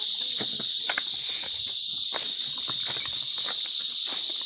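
A loud, steady, high-pitched drone of insects, with footsteps crunching and clicking on loose stones beneath it.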